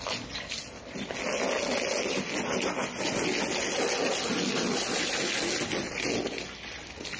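Water from a garden hose splashing onto the back of a rug as it is rinsed. It starts in earnest about a second in and slackens briefly near the end.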